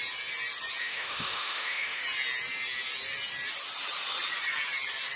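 Angle grinder grinding the edge of a forged steel gauntlet plate: a steady high-pitched hiss of the disc against the steel, easing briefly about three and a half seconds in as the piece is shifted, then biting again.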